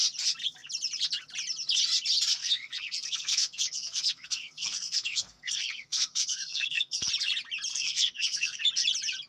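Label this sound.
budgerigar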